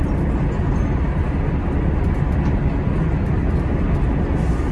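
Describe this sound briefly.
Chizu Express HOT7000-series diesel railcar running at speed, heard from inside the front car: a steady low engine drone mixed with the rumble of wheels on rail.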